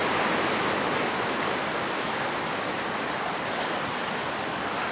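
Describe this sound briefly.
Sea surf breaking and washing over shoreline rocks: a steady rush of waves.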